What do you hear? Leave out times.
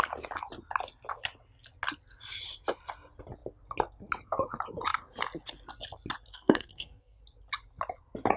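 A French bulldog chewing and biting soft pumpkin cheesecake: a dense, irregular run of smacking and clicking mouth sounds.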